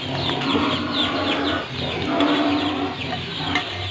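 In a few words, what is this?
animal calls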